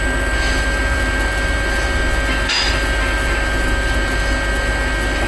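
Steady low electrical hum with a few faint thin whining tones above it, and a single sharp click about two and a half seconds in.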